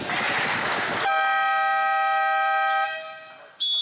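A loud burst of noise, then a basketball game horn sounding one steady blast of about two seconds, then a short high referee's whistle near the end.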